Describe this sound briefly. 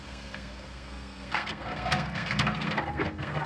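Tracked hydraulic excavator's diesel engine running steadily.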